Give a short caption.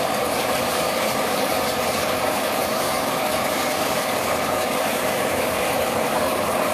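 Tractor-driven soybean thresher running steadily, the tractor engine and threshing drum making a continuous mechanical drone.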